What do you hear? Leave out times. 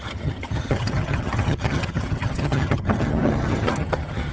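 Specialized Stumpjumper mountain bike ridden fast along a dirt and leaf-litter trail: tyres running over the ground.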